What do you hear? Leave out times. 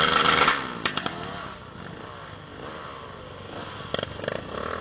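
Several off-road dirt bikes and a quad running together, their engines rising and falling in pitch as the riders blip and rev.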